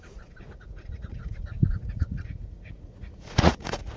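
Chukar partridge calling in a quick run of short clucking notes. There are low thumps about two seconds in and a short, loud rustling burst near the end.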